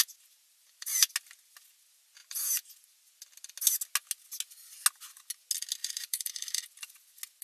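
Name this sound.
cabinet door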